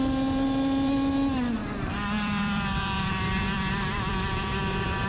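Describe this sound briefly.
IAME KA100 100cc single-cylinder two-stroke kart engine at full throttle, its pitch climbing steadily for long stretches as the kart gains speed.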